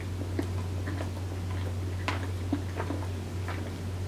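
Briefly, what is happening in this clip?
Close-miked chewing of blackened chicken: irregular wet mouth clicks and pops, with a faint steady low hum underneath.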